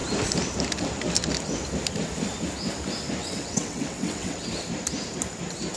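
C57 steam locomotive's exhaust beats as it pulls away, a rapid run of chuffs that fades slightly.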